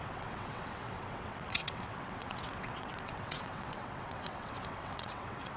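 Dry, papery skin of a garlic clove crackling in short, faint bursts as fingers peel it, over a steady faint hiss.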